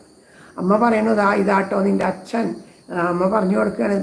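A woman chanting in Malayalam in sung phrases on held, fairly level notes, after a brief pause for breath at the start. A faint steady high-pitched tone runs behind her voice.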